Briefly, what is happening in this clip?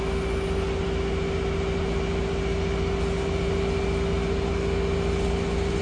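Inside an ADL Enviro 200 MMC bus on the move: its Cummins ISBe 4.5-litre diesel and Voith DIWA automatic gearbox running steadily under load.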